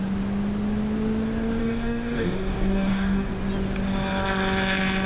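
A vehicle engine running at a steady pitch, with a rush of noise about three and a half seconds in; both cut off suddenly near the end.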